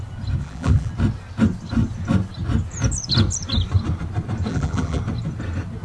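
Soft, regular strokes of a hand file, about three a second, working excess epoxy off an aluminium ferrule on a wooden handle. A small bird chirps several times about three seconds in.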